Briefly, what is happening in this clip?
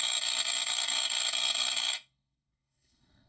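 Statitrol SmokeGard 907B2 smoke detector's Kobishi CLB-26 AC vibratory horn sounding a harsh, pulsating buzz on a press of the test button.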